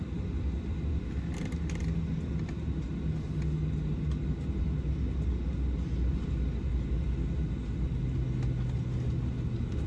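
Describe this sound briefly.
Cabin sound of a Boeing 737-700 taxiing after landing: a steady low rumble from its CFM56 engines near idle, with a faint engine hum that shifts slightly in pitch.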